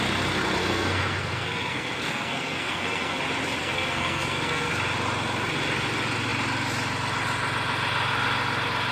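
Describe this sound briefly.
Shibaura compact diesel tractor engine running steadily as the tractor is driven at low speed.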